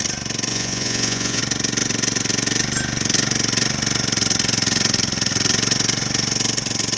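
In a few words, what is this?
kayak motor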